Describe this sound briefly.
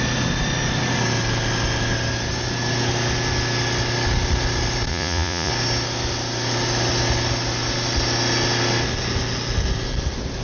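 OXE Diesel K 150 hp diesel outboard running at high throttle, its tone holding steady.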